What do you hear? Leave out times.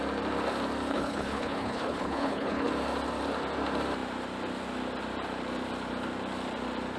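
Small 6 HP Tohatsu outboard motor running steadily as the boat moves over choppy water.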